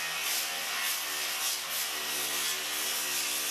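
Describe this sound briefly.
Cordless angle grinder running with its abrasive disc pressed against chicken wire along a wooden frame edge, trimming off the excess wire.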